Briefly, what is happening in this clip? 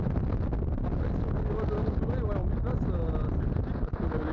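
Airflow buffeting the camera microphone in flight under a tandem paraglider.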